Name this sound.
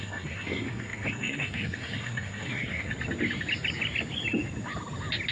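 heron chick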